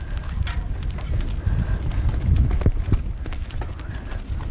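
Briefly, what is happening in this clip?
Mountain bike rolling over a dirt trail.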